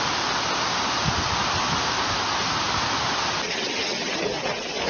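Storm-surge surf rushing over a beach in typhoon wind, heard as a steady rush of water and wind noise with no pauses. The sound thins and loses its hiss for a moment about three and a half seconds in.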